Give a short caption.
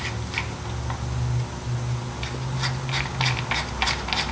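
Small plastic clicks as the compressor regulator's black plastic knob assembly is turned and fitted together by hand.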